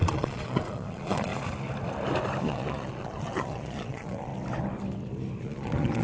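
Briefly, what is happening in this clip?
Border collie paddling and splashing through shallow water.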